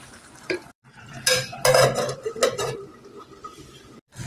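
A utensil clinking and scraping against a cooking pot as the food is stirred, with a cluster of sharp knocks in the middle.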